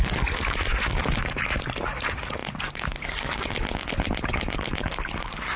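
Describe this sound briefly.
Loud, dense crackling and rubbing noise on the microphone over a low rumble, the sound of the camera being handled.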